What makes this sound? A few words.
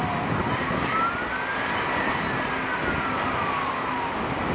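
siren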